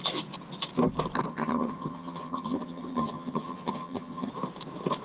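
Orange adhesive tape being pulled off the roll and pressed down by hand over an opening in a car's body panel: a run of small crackles, clicks and rubbing, with one louder sharp click about half a second in.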